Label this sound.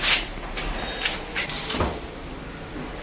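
knocks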